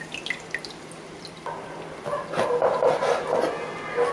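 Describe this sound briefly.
A chef's knife chopping softened dried squid strips on a wooden cutting board: a run of uneven knocks.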